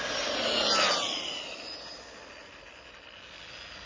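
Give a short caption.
Brushless-converted MCD W5 RC car's electric motor (TP Power TP5860, 1440 KV) whining as it accelerates, its pitch rising.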